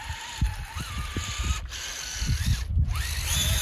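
Electric motor of a Traxxas TRX-4 RC crawler on snow tracks whining as it climbs, the pitch wandering and stepping up with the throttle, over low irregular thumps and rumble.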